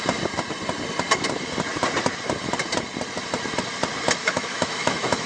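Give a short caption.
Railroad speeder (motorcar) running along the track, with a rapid, uneven clicking clatter from the car on the rails over its motor.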